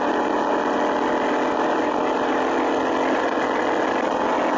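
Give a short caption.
Small single-cylinder engine of a motorized bicycle running under way.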